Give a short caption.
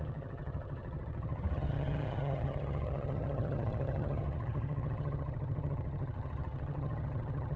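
2015 KTM 690 Enduro's single-cylinder engine pulling the bike along a dirt trail, rough and loud under throttle.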